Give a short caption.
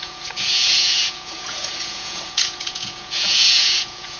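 Sewer inspection camera's push cable being pulled back by hand.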